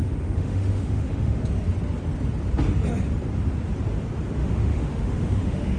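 City street ambience: a steady low rumble of traffic, with a single sharp knock about three seconds in.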